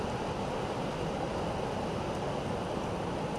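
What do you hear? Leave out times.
Continuous wash of ocean surf, a dense steady rushing noise that swells and eases gently, with no distinct breaks or other events.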